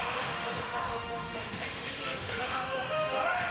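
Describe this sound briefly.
Sounds of a basketball game in a gym hall: the ball bouncing on the wooden court, sneakers squeaking and players' indistinct calls, all with hall reverberation.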